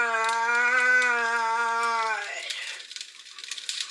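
A man's voice holding one long sung note that wavers slightly and stops about two and a half seconds in, followed by a faint hiss.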